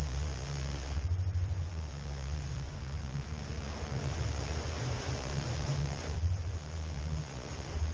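Jeep Wrangler JK driving slowly over a wet, rocky tunnel floor: a steady low engine rumble under a rushing noise from the tyres and water, which thins briefly twice.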